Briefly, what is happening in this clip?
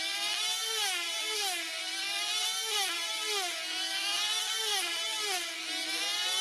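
Small 2.5 cc diesel engines of F2C team-race control-line model aircraft running flat out as the planes circle.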